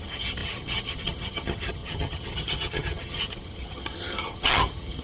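Quick scraping strokes along the rail tops of a length of painted model railroad flex track as the paint is rubbed off the railheads, then one short loud burst of noise near the end.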